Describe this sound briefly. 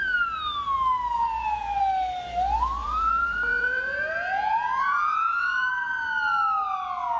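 Emergency-vehicle sirens wailing, slowly rising and falling in pitch.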